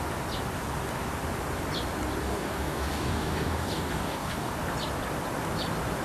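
Short, high bird chirps about once a second over a faint, steady low rumble from a distant freight train. One sharp click comes near the end.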